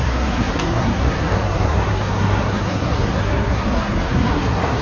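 Steady ambience of a large indoor shopping-mall atrium: a constant low rumble under an even wash of background hubbub, with one faint click about a second in.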